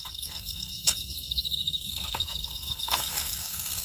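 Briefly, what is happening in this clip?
Insects chirping in steady, pulsing trills, with a low background rumble.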